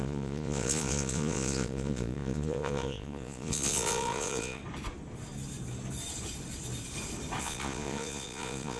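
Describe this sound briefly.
Electric streetcar running on track.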